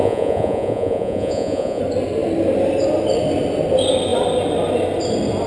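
Indistinct chatter of many voices, steady and unbroken, echoing in a large arena.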